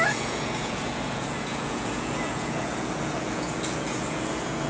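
Miniature Pinscher puppy giving one short wavering yip right at the start, then a steady background hum with no further calls.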